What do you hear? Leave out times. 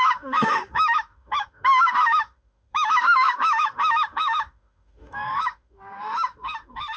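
Purple Heart Flight General specklebelly goose call blown by mouth: fast runs of short, high honking notes and single clucks.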